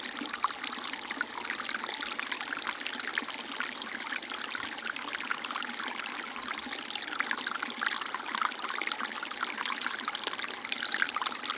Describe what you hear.
Soundscapes > Nature
Medium Stream small drops
stream, water, waterstream, drops, river, trickle